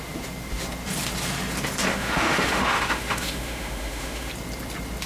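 A metal ladle scooping simmering broth from a rice-cooker pot and pouring it over braised pork cartilage and daikon in a bowl, liquid dripping and splashing, with one sharp knock of utensil against the pot about two and a half seconds in.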